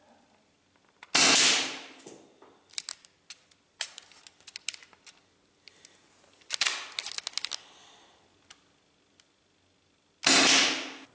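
Two shots from an Umarex T4E HDS68 .68-calibre paintball/pepperball marker, powered by a 12-gram CO2 cartridge, about nine seconds apart. Each is a sharp pop that fades over about a second. Between the shots come scattered clicks and rattles of the marker being handled.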